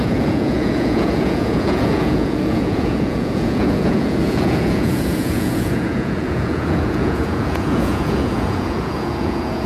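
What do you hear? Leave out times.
New York City Subway train approaching and pulling into an elevated station, its rumble building as it comes closer. Wheels knock over rail joints, and a thin, high wheel squeal sets in as the cars run alongside the platform.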